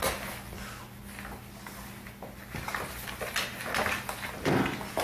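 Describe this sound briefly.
Two dogs play-fighting.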